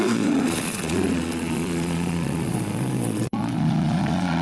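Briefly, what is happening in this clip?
Formula Offroad competition car's engine revving hard, its pitch rising and falling over and over with the throttle.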